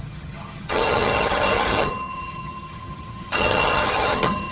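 An old desk telephone's electric bell ringing twice, each ring about a second long; the second ring stops suddenly with a clunk as the receiver is lifted to answer.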